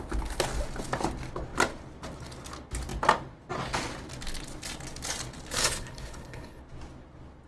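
Trading-card pack wrapper crinkling and tearing as a pack is ripped open and its cards are handled: irregular crackles with a few sharper rips, dying away near the end.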